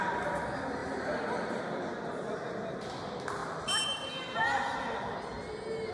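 Voices talking and calling out in a gymnasium hall during a wrestling bout, with a short shrill referee's whistle about three and a half seconds in, followed by a couple of rising shouts.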